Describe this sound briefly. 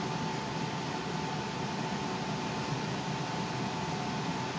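Industrial forced-draught burner running on test, its blower fan pushing a loud, steady rush of air with a constant high whine.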